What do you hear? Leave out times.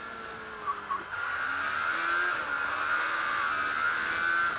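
Rage Buggy R200RT heard from onboard as it is driven hard: the engine revs rise and fall through the gears, with tyre squeal as the buggy drifts through the corners.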